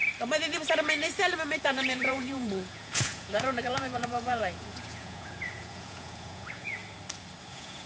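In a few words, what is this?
voice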